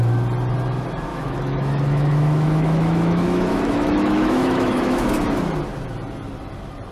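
Engine of a 1982 American LaFrance fire engine accelerating, heard from inside its cab: after a brief dip about half a second in, its pitch climbs steadily for several seconds, then falls and quiets about five and a half seconds in.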